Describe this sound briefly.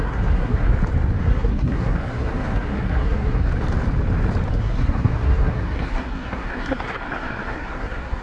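Wind buffeting the action-camera microphone, with mountain bike tyres rolling over a rutted dirt and gravel track and the bike rattling and knocking over stones on a descent.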